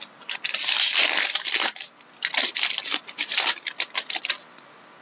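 Hockey trading cards being handled and shuffled by hand: a rustling slide of cards about half a second in, then a quick run of card snaps and clicks as the cards are flipped through.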